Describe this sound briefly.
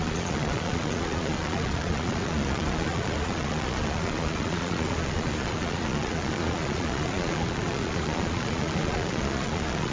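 A rocky stream rushing steadily over boulders and small cascades.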